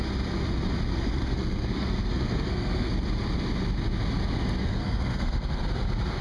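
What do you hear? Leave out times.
Car driving at road speed: a steady low rumble of road and wind noise, heard from inside the car.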